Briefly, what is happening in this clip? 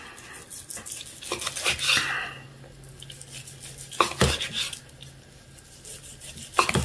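Chef's knife slicing through roasted turkey breast on a bamboo cutting board: four short groups of cuts.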